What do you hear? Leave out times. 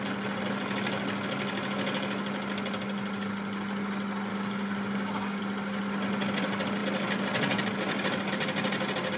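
Workshop machine running steadily.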